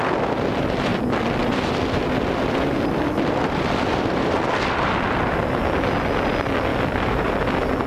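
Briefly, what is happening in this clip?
An FPV multirotor drone's motors and propellers humming steadily, heard from the onboard camera with heavy wind rushing over the microphone.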